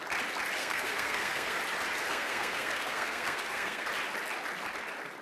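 Audience applauding in a large hall, many hands clapping. It starts abruptly, holds steady and thins out near the end.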